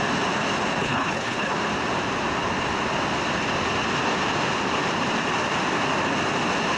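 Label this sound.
ocean waves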